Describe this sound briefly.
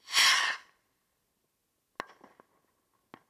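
Fireworks.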